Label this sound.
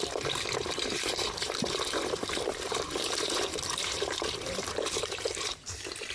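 pouring water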